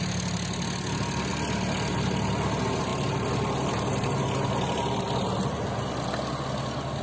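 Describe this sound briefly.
Farm tractor's diesel engine running steadily as it pulls a double-blade rotavator through tilled soil.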